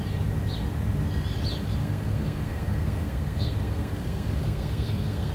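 Steady low engine rumble from a passing container ship, with a few short bird chirps over it.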